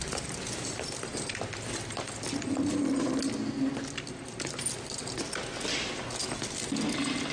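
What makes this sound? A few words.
metal jingling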